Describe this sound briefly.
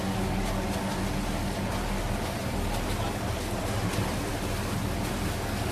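Passenger cruise boat's engine running steadily as it passes, a low hum under a constant hiss of churned water.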